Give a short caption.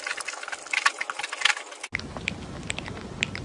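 A dog eating kibble soaked in liquid from a plastic bowl: wet slurping with many small clicks over a steady hiss.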